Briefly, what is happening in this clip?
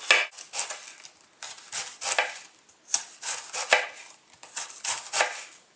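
Chef's knife slicing a wedge of green cabbage thinly on a wooden cutting board.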